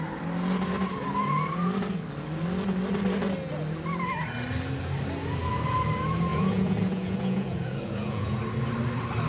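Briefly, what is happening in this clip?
A car engine revving up and down over and over as the car spins donuts, its tyres squealing and smoking against the pavement.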